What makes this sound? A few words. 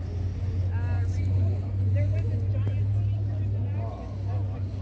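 car engine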